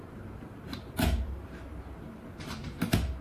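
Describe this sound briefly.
Handling sounds from hand repair work.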